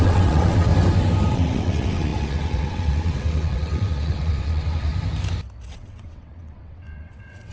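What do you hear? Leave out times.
A passenger train passing close at speed.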